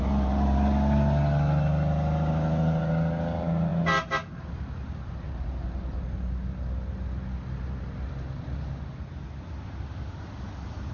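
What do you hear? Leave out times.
Heavy diesel trucks and cars running through an intersection, engines rising and falling as they pull away.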